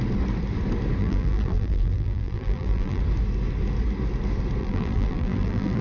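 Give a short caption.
Wind rushing over the microphone of a camera on a racing bicycle at about 27 mph, a steady low rumble.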